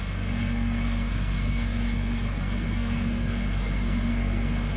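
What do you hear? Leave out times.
Steady running noise heard inside the carriage of an electric airport train moving at speed: a deep rumble with an evenly pulsing hum and a faint, steady high whine.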